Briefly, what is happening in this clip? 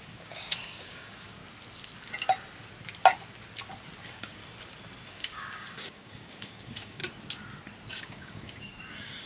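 Steel spoons clinking and scraping on steel plates during a meal: scattered sharp clicks over a quiet room.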